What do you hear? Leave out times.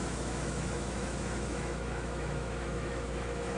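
Wide drum sander running with its dust collector while a wooden countertop slab is fed through.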